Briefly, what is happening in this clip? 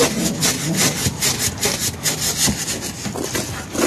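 Small stiff brush scrubbing a stained vinyl seat, rapid back-and-forth strokes rasping over the textured vinyl.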